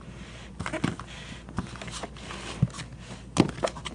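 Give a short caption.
Cardboard packaging being handled by hand: irregular rustling and scraping of cardboard boxes, broken by many sharp knocks and taps.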